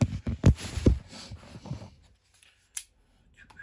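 Handling noise from the recording phone being picked up and moved: a run of loud thumps and rustling in the first two seconds, then a single sharp click about three seconds in.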